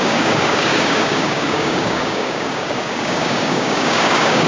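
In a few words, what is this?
ocean waves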